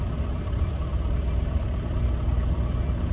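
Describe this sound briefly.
Heavy diesel machinery running steadily.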